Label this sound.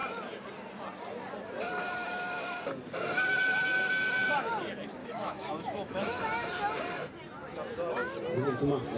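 air lifting bag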